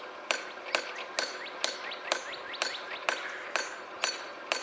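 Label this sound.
anvil hammering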